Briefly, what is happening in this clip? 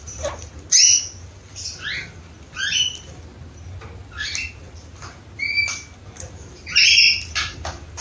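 Kakariki parakeets giving a string of short, high chirps with quick pitch slides.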